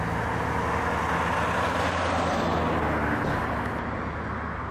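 A car passing on the road, its tyre and engine noise swelling to a peak about two seconds in and then fading away, over a steady low hum.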